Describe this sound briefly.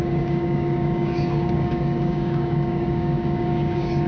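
Airbus A321's jet engines heard from inside the cabin: a steady whine over a low rumble as the airliner taxis.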